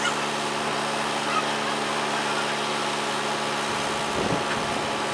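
Farm machinery engine idling with a steady hum that breaks up about three and a half seconds in, with a few short high-pitched calls or squeaks over it.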